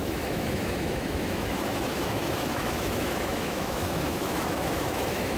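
Small sea waves breaking and washing up a sandy beach: a steady hiss of surf that swells about three-quarters of the way through as a wave runs up the shore.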